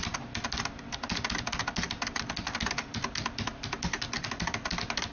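Computer-keyboard typing: a fast, irregular run of key clicks that cuts off suddenly near the end.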